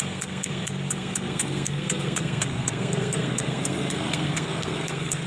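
Sharp, evenly spaced mechanical ticks, about four a second, over a steady low hum.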